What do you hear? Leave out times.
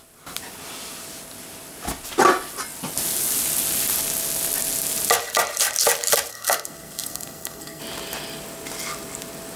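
A chef's knife chopping spring onions on a wooden cutting board: a quick run of about six chops. A single sharp knock.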